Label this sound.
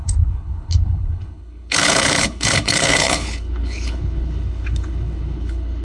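impact driver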